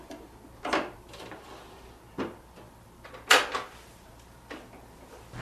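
Knocks and scrapes of a vinyl record being handled and set on a turntable, about five short handling sounds, the loudest a little past three seconds in. A low steady hum comes in just before the end.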